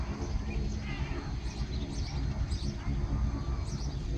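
Small birds chirping repeatedly in short high calls, over a steady low rumble.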